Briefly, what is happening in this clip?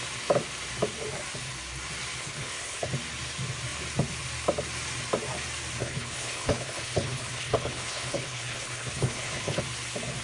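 Cut potatoes, carrots and onions sizzling in a frying pan with a steady hiss.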